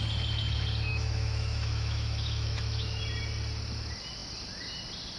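Steady insect chorus, a high even chirring in summer woods, with a low steady hum underneath that cuts off suddenly past the middle.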